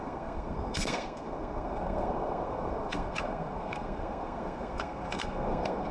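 A single shot from a Ruger bolt-action .22LR rifle about a second in, followed by several lighter, sharp clicks over the next few seconds.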